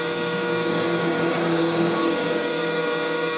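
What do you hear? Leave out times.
Combination jointer-thickness planer woodworking machine running steadily with a loud, many-toned whine while planing pine boards.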